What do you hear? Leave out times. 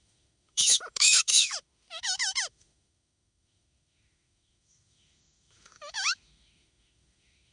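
Rose-ringed (Indian ringneck) parakeets calling in short bursts of harsh, rapidly repeated screeches.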